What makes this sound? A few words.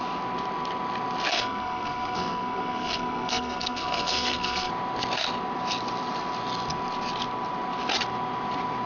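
cardboard loom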